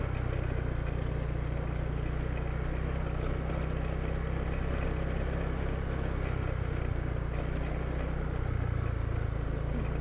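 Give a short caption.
Motorbike being ridden on an unpaved, sandy road, its engine running at a steady low rumble.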